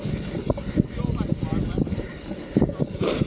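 Deviate Claymore mountain bike descending a rough, rutted muddy trail: tyres rumbling over the dirt with a rapid, irregular clatter of knocks from the bike over the bumps.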